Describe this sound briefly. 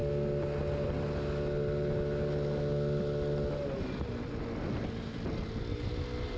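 Icebear Maddog scooter's 50cc GY6 four-stroke single running at a steady high pitch while cruising.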